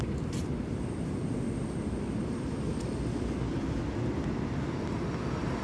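Steady low rumble of outdoor background noise, with a couple of short clicks in the first second.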